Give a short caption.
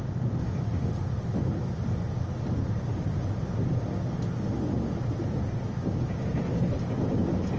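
Train running at speed, heard from inside the carriage: a steady low rumble of wheels on rails, with a few faint ticks.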